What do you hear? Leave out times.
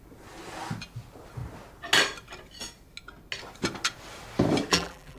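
Plates and cutlery clinking and knocking at a dinner table, a series of sharp clatters.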